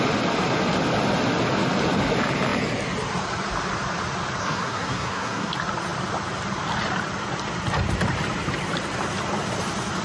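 Steady rush of water from a nearby waterfall, heard from a canoe, easing a little about three seconds in. A single knock sounds about seven and a half seconds in.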